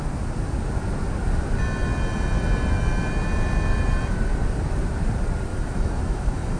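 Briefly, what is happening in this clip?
Wind rushing over the microphone of a paraglider in flight, a steady low rumble.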